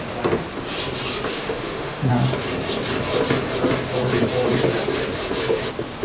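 The fine polishing stone of an Edge Pro Apex sharpening system rubs along the edge of an ESEE-4 knife blade in a quick run of short strokes, a faint scratchy hiss. It is polishing the micro-bevel. The strokes start about half a second in and stop about a second before the end.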